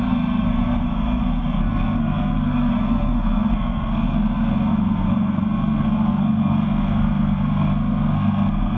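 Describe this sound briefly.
Sandrail's engine running steadily at a cruise as the buggy drives along a sandy dirt track.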